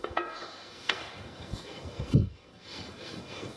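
Cast-iron camelback straightedge rubbed back and forth over the blued ways of a metal planer's cast-iron cross head to spot the high points for scraping. Metal slides on metal, with a clunk at about four strokes; the loudest comes about two seconds in.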